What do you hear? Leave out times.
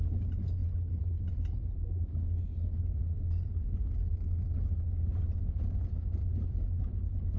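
Steady low rumble of a car driving over a rough, stony dirt track, heard from inside the cabin.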